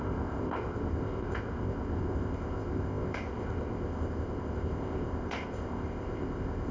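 A few faint, short clicks and soft scrapes, about four spread out, as a silicone spatula scrapes thick cooked fruit pudding out of a bowl onto a plate, over a low steady hum.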